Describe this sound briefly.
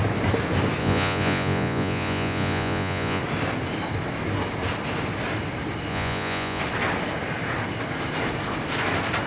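Coal train rolling past on narrow-gauge track: wagon wheels clicking rhythmically over rail joints over a steady rumble.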